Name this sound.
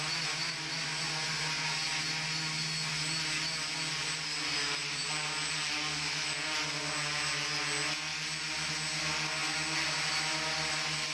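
quadcopter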